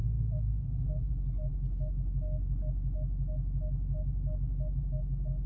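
Supercharged 6.2-litre HEMI V8 of a 2019 Dodge Challenger SRT Hellcat Redeye running with a steady low rumble, while the rear park-assist chime beeps, starting about half a second in and quickening to about three beeps a second: the warning that the car is backing closer to an obstacle behind it.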